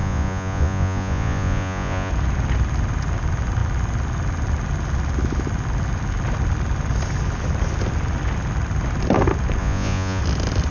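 Steady low rumble of wind buffeting the microphone on open water, with one short, sharp, louder sound a little over eight and a half seconds in.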